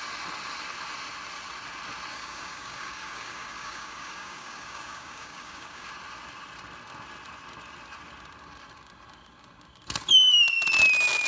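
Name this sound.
firework fountain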